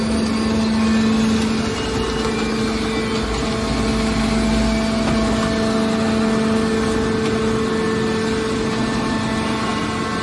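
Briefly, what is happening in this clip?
Hydraulic power unit of a waste steel baler running steadily, a constant hum with a low tone and its octave over machine noise.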